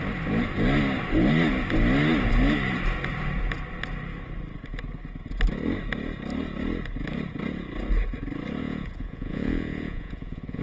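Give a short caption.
Honda CRF single-cylinder four-stroke dirt bike engine heard on board while riding. It revs up and down again and again as the throttle opens and closes.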